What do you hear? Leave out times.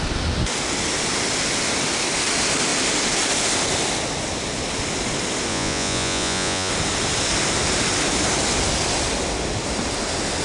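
Baltic Sea surf washing onto a sandy beach, with wind buffeting the microphone.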